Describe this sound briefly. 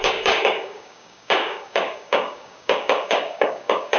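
Chalk tapping and clicking against a chalkboard as words are written.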